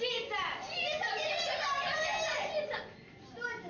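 Several children's voices shouting and talking over one another at once, dying down after about three seconds.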